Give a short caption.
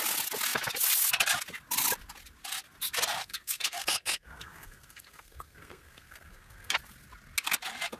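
Steel hand tools scraping and picking at rust-encrusted parts of an antique Singer sewing machine.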